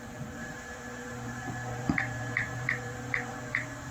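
Samsung Galaxy S23 Ultra on-screen keyboard key-press clicks as a word is typed: about six soft, short ticks, starting about two seconds in, two or three a second.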